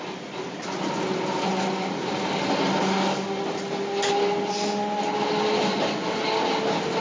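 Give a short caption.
Tosa Electric Railway 700-series streetcar's nose-suspended traction motors running.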